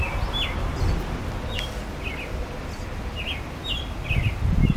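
A small songbird singing a run of short, quick chirps, over a steady low rumble of outdoor noise, with a louder low thump about four and a half seconds in.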